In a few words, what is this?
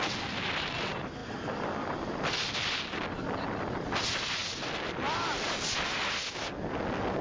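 roller coaster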